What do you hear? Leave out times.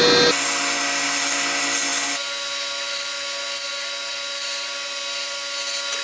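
Sandblast cabinet nozzle blasting rust and paint off bench-grinder parts: a steady hiss of compressed air and abrasive. It is heard in several clips cut together, the tone changing abruptly at each cut.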